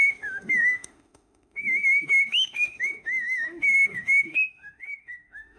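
Cockatiel whistling a tune: a run of warbled whistled notes that step up and down in pitch, with a short break a little over a second in.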